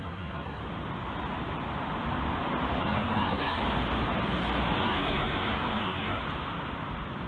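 Boeing 777-200 airliner passing low overhead, its twin jet engines a steady rush that swells to its loudest about four and a half seconds in and then begins to fade.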